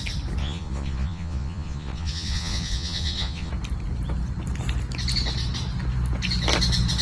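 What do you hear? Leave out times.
Several cats chewing and smacking on wet food from bowls.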